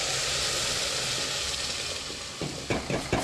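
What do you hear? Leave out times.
Loud sizzling hiss of wet ground masala paste hitting hot oil in an aluminium pot, with steam boiling off.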